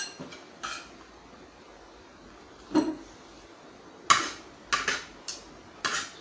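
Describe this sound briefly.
Spoon and fork clinking and scraping against a china plate while eating, about ten sharp clinks at uneven intervals.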